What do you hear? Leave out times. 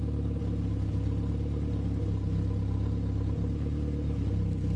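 Turbocharged engine of a Mazda MX-5 running on its first run, idling with repeated throttle blips that make the pitch rise and fall.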